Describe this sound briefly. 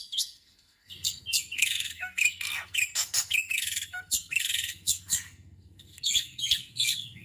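Black-winged myna (jalak putih) singing loud, fast phrases of rapidly repeated chattering notes, one burst after another with short pauses between them.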